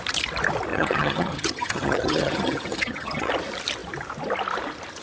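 Canoe being paddled: the paddle dipping and pulling through the water, with irregular splashes and drips against a steady wash of moving water.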